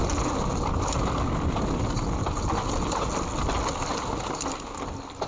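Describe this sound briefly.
Mountain bike descending a dirt forest trail: a continuous rumble of knobby tyres on dirt and roots with wind buffeting the microphone, and frequent sharp clicks and rattles from the bike over bumps.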